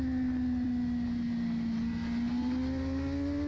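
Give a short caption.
Sport bike engine running at high speed, with heavy wind rush on the microphone.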